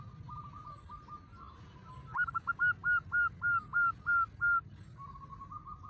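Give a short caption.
Female zebra dove calling.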